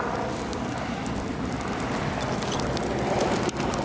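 Dry grass and brush burning, with many sharp crackles and pops over a steady rushing noise.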